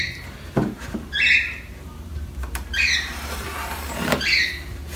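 Pencil scratching along a straightedge onto a plywood sheet, marking a cut line in four short strokes, with a couple of light taps.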